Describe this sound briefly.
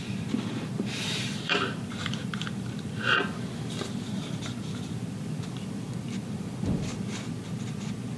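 Hollow plastic toy bowling pins being handled and set down on a surface: faint rubbing and rustling.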